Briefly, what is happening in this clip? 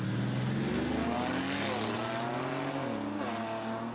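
Car engines revving hard, over and over, the pitch climbing and dropping with each rev.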